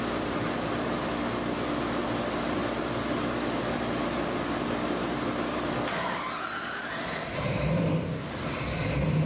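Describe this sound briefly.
Ford 302 small-block V8 crate engine, carbureted and with a hydraulic roller cam, running on an engine dyno.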